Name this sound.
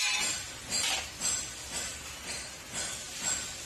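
handling noise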